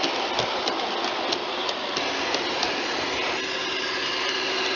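Garden-scale Train Line Deutz model diesel locomotive running, its Dietz sound module playing a diesel engine sound, with the wheels clicking over rail joints about three times a second. The clicks fade out after about three seconds, and a loud high steady tone cuts in right at the end.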